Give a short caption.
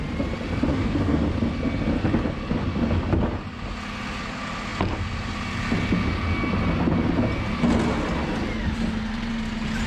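Dennis Elite 6 refuse truck running close by.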